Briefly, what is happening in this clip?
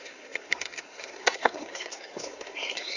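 Hands handling a cardboard box and peeling a seal sticker off it: scratchy rustles and clicks of fingers and sticker on cardboard.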